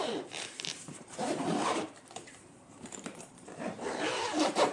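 Zipper of a hardshell drone backpack being pulled closed in three rasping pulls.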